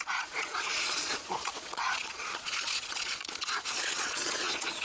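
Close, loud chewing and lip-smacking of people eating boiled eggs with their hands: a fast, irregular run of smacks and clicks, several a second.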